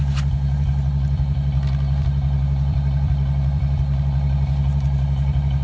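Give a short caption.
BMW N73 V12 idling warm at the tailpipe, its exhaust pulsing with an uneven bump, bump, bump: a misfire on cylinder 8, which the owner suspects is an exhaust valve stuck open.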